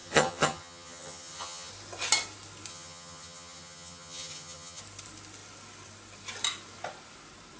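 A metal spoon clinks sharply a few times against a small copper pan and a porcelain plate while hot oil fried with ground red pepper is spooned out, over a faint sizzle of the oil. The two loudest clinks come about half a second in.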